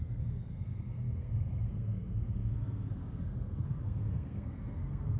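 Road traffic on the street: a steady rumble of passing cars, growing louder near the end as a car approaches.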